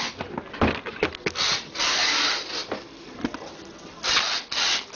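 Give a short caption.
Handling noise of a hard accordion carrying case being opened: scattered sharp clicks from its latches and lid, with several bursts of rustling as the plush lining is rubbed close to the microphone.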